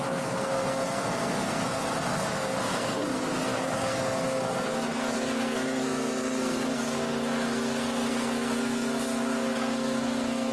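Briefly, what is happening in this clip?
Volvo tracked material handler working a sorting grapple.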